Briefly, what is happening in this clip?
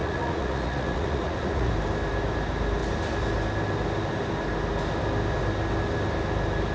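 Motorboat under way: its engine running steadily with a constant high whine, over the rush of water from the wake.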